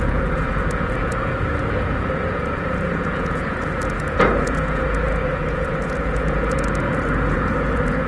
my usual tune-ing into a object. this time it is some kind big metallic pipe under the bridge. aural exploring with contact mics and electromagnetic field antenna